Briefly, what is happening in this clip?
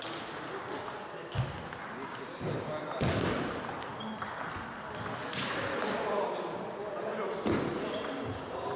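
Table tennis balls clicking sharply off the bats and bouncing on the tables in quick rallies, over a constant murmur of voices in the hall.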